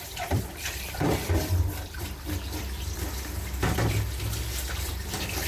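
Kitchen tap water running into a sink, with a few sharp knocks, the loudest about a second in. A steady low hum starts just under half a second in.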